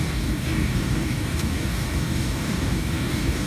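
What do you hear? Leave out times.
Cabin noise of a Boeing 787-10 taxiing, heard from inside the cabin: its engines at idle and the rolling of the airliner on the taxiway make a steady low rumble.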